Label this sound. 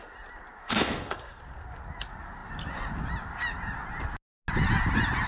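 shotgun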